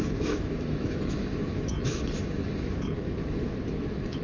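Small steel socket-head bolts clinking against one another as they are handled and set down: about five short metallic clinks with a light ring, the loudest about two and three seconds in.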